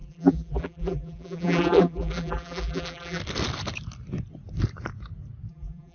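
Dry leaf litter and twigs crunching and rustling in a run of sharp crackles, loudest about two seconds in.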